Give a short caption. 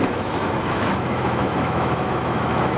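Semi truck's diesel engine running and tyre/road noise, heard from inside the cab while driving, with a faint high whine that slowly rises and falls.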